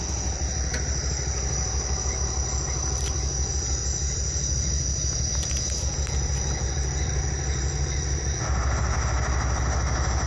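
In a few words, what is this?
crickets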